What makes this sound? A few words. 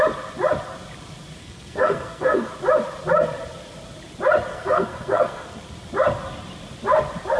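dog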